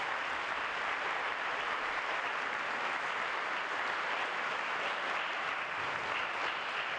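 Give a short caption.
A large audience of students applauding steadily, a dense even clapping that holds level throughout.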